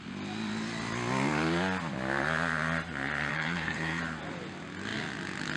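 Motocross bike engines revving hard, the pitch climbing and then dropping sharply at a gear change, over and over, as the bikes ride the track.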